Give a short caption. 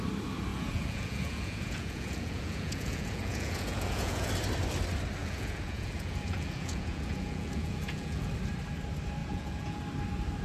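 Road traffic passing: a continuous rumble of vehicle engines and tyres.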